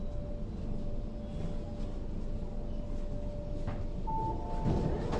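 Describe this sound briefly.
Inside an MTR CAF K-train carriage coming to a stop: steady rumble with a steady tone.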